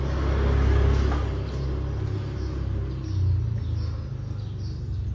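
Wet chewing and lip-smacking while eating rice by hand, with short squeaky smacks about twice a second over a low rumble.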